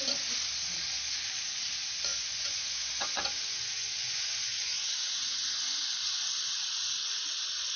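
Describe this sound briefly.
Shredded young papaya with shallots, garlic and chilli sizzling in oil in an aluminium wok: a steady frying hiss.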